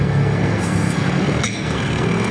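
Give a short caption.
A motor vehicle engine running close by, steady and loud. Over it come about four sharp metal knocks: a hammer striking a tool driven between a bus tire's bead and its steel rim to break the bead loose.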